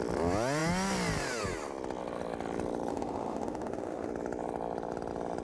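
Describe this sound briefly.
Small chainsaw cutting a face notch into a tree limb.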